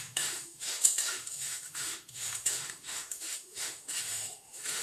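Spoon stirring a damp mix of flattened rice, grated coconut and sugar in a stainless steel bowl: quiet, irregular scrapes and light taps against the bowl.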